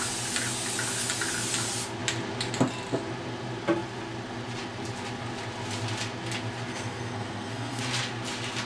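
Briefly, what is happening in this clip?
Aerosol spray paint cans hissing in four bursts.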